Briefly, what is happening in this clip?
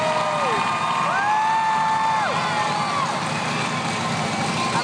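Monster truck engine running and revving in an arena, under steady crowd noise.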